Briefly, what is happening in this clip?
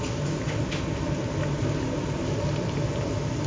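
Commercial kitchen at work.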